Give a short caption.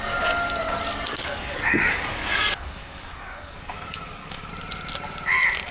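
Kitchen knife clicking and scraping as the skins are pared off boiled white yams and air potatoes, a few short sharp taps among softer scraping. Faint bird calls sound in the background.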